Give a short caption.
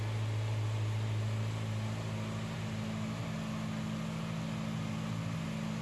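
Kawasaki ZX-6R's 600 cc inline-four engine idling steadily through its exhaust.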